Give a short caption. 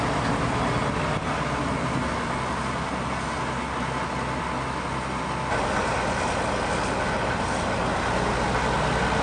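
Heavy diesel engines of crawler sideboom tractors running steadily.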